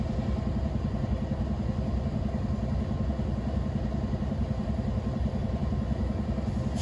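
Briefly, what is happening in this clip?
Several Norfolk Southern diesel-electric locomotives running at low throttle with a steady deep rumble as they move slowly past.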